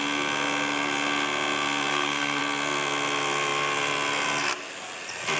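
DEWALT DCH213 20V MAX cordless SDS rotary hammer drilling into a concrete wall. It runs steadily for about five seconds, stops briefly, then runs again for about a second near the end.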